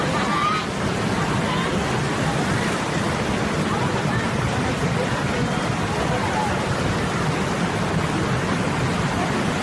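Steady rushing hiss of water, with faint distant voices now and then and a short voice just under a second in.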